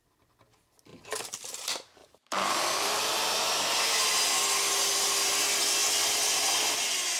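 Festool TS 55 plunge-cut track saw cutting through an OSB panel along its guide rail. After a few light knocks, the saw starts abruptly about two seconds in and runs steadily through the cut, easing off at the very end.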